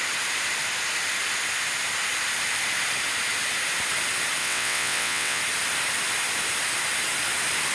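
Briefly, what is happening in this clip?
Steady high-pitched hiss that does not change, with no other sound: the recording's own noise.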